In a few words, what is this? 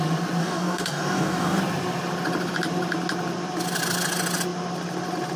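paintbrush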